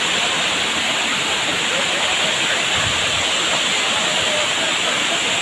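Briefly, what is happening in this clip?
Waterfall pouring down a rock face into a shallow pool: a steady, unbroken rush of falling water. Faint voices come through now and then.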